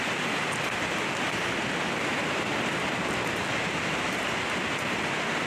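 Steady rushing of the Kern River running high through the canyon, an even noise with no break.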